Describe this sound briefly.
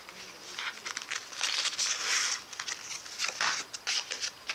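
Scattered clicks, scrapes and rustles of small jewelry parts being worked by hand with pliers, coming in clusters with short quiet gaps between.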